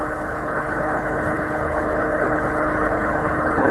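Semi-submersible's six-cylinder Perkins diesel engine and hydraulic pumps running steadily: a low drone with a pitched hum, slowly growing louder.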